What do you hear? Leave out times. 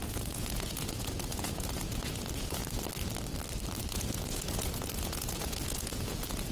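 Crackling wood fire: a steady hiss of burning with frequent sharp crackles and pops.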